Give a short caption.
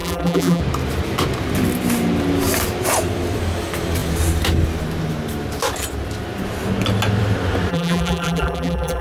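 Hand tools and workshop gear being handled and put away: scattered knocks, clinks and rattles of metal tools.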